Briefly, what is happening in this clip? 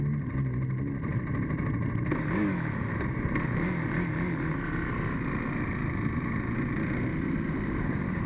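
Motor vehicle engine running steadily, its pitch wavering up and down a little now and then.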